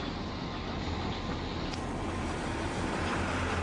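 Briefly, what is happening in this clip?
Steady low rumble of a large container ship passing close by.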